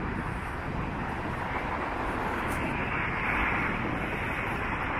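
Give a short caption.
Roadside traffic: passing vehicles whose tyre and engine noise swells and fades several times over a steady background hum.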